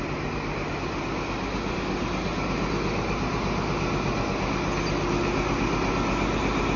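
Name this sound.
train engine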